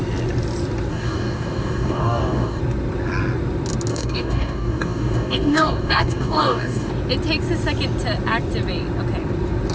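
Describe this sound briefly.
Steady road and engine hum inside a moving car's cabin.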